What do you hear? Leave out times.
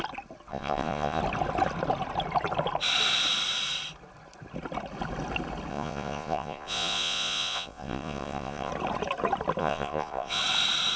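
Scuba regulator breathing underwater.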